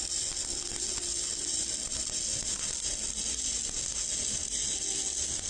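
Stick (shielded metal arc) welding arc on steel plate, crackling and sizzling steadily like frying fish, over a low steady hum. An even frying sound is what a correct amperage setting for the steel sounds like.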